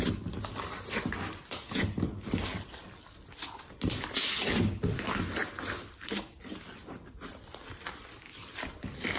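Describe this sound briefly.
Hands kneading, stretching and pressing a large mass of glossy slime with clay and makeup mixed in: sticky squishing and crackling in irregular bursts as the slime is pulled and pushed.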